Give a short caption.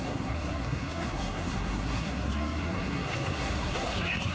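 Diesel engine of heavy earthmoving machinery running steadily under load, its pitch shifting now and then.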